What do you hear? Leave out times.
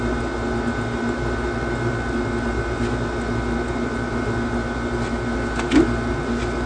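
Soft paper rustling of coloring-book pages being flipped over a steady mechanical hum that holds several fixed tones.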